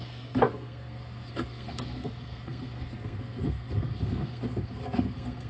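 Knocks and clicks from a door fitted with a door closer being handled: one sharp knock about half a second in, then scattered softer clicks and taps, over a steady low hum.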